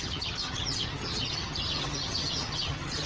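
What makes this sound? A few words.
bird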